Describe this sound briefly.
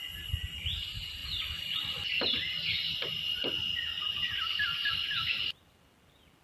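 Garden ambience of birds chirping in short, repeated calls over a steady high-pitched drone, with a few soft low knocks.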